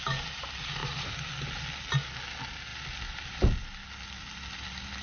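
Diced potatoes and ham sizzling in a little oil in a stainless steel pot, stirred with a metal spoon that scrapes the pot now and then. A single low thump a little past the middle.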